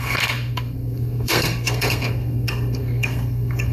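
Small clicks and taps of parts being handled, two sharper clicks among scattered light ticks, over a steady low hum.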